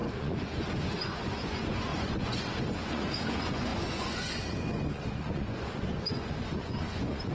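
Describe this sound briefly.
Loaded covered hopper grain cars rolling past on a curve: a steady rumble of steel wheels on rail, with high-pitched wheel squeal coming and going.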